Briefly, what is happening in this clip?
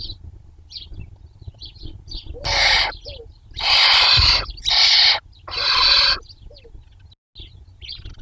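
Barn owls in the nest giving harsh hissing calls.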